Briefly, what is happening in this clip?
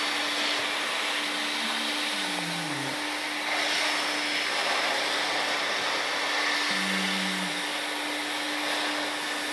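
Vacuum machine running steadily through the brick-wall desalination work, an even rushing hiss with a constant hum under it.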